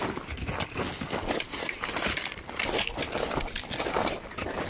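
Footsteps crunching and scraping over loose volcanic rock, an uneven run of short crunches.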